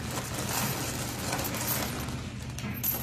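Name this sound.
coins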